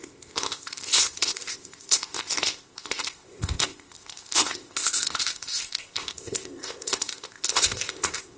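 Foil Yu-Gi-Oh booster pack wrapper crinkling and tearing as it is pulled open by hand: irregular crackles with louder rips scattered through.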